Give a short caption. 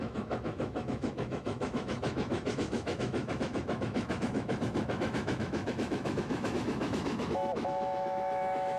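LNER A4 Pacific 'Union of South Africa' under steam, its three-cylinder exhaust beating rapidly and evenly and growing steadily louder as it approaches.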